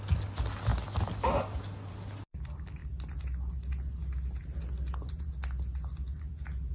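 Pet otter's feet pattering on a hard hallway floor as it runs, with a brief rising call about a second in. Then small wet clicks and smacks of the otter licking and nibbling its paw.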